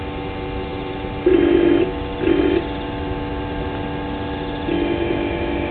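Steady electrical hum from a remote-controlled pan-tilt-zoom camera, with its motor whirring in two short bursts and then a longer run from about five seconds in as the camera is moved.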